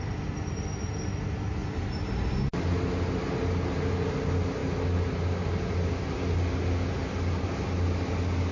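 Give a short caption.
Diesel railcar trains' engines running at idle with a steady low hum.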